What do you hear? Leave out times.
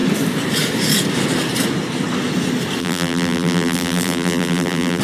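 Freight wagons of a slow freight train rolling past: a steady rumble and rattle of wheels on the rails, with occasional brief high-pitched squeaks.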